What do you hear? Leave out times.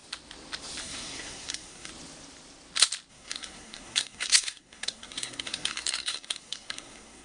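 Moyu Weisu 4x4 speed cube turned by hand: its plastic layers click and clatter as they turn, with about four sharp snaps as layers are pushed through corner-cutting turns.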